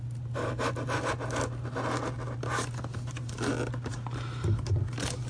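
A cardboard box and its packing tape being cut and scraped at by hand, a run of short scratchy strokes, rustles and small knocks.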